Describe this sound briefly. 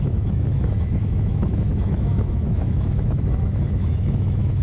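Motorcycle engine running steadily at cruising speed, a loud low drone, with wind rushing over the microphone.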